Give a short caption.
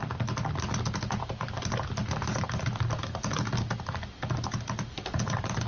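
Typing on a Microsoft Surface Laptop Studio's built-in keyboard: a continuous run of quick key clicks.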